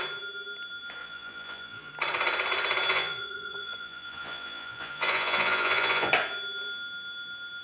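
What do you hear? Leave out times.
Rotary desk telephone ringing with a bell.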